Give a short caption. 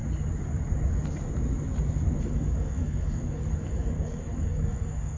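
Steady, high-pitched insect buzz over a continuous low rumble.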